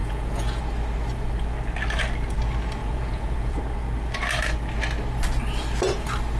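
Drinking from a metal tumbler: a few soft sips and swallows, then one sharp knock near the end, over a steady low hum.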